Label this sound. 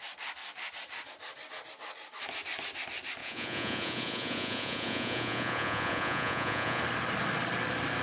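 drill press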